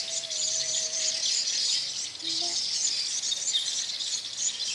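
Dense, continuous chirping of many small birds, high-pitched and busy, with no single call standing out.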